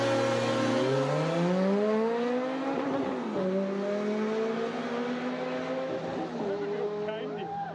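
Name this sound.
race car engines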